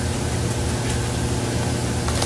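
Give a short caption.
Steady rushing hum of a central air conditioner running.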